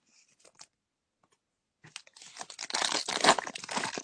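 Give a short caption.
A Panini Select basketball card pack's wrapper being torn open and crinkled by hand: a few light handling rustles.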